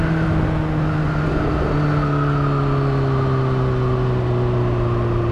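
Motorcycle engine running while riding, its note slowly falling in pitch and picking up again near the end, over a steady rush of wind.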